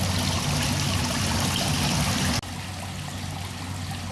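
Steady trickle of water running into a garden koi pond. Its level drops suddenly a little under two and a half seconds in.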